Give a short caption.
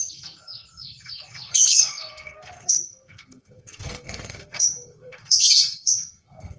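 Lovebirds calling.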